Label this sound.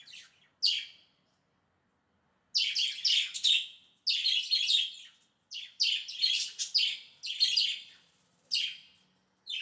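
budgerigar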